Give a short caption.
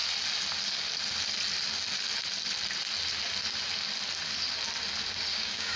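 Chopped onion, tomato, garlic, green chilli and nigella seeds frying in hot oil in a karai, a steady sizzle. A metal spatula stirs them.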